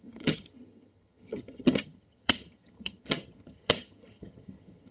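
Hard plastic parts organizer case handled on a bench: about seven sharp clicks and knocks at uneven spacing as its lid and body are moved and set down.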